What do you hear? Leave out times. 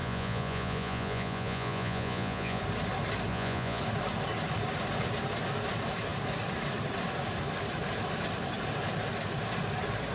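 Bizon combine harvester running at a steady pitch while cutting and threshing a standing crop; its engine and machinery make a constant, even drone.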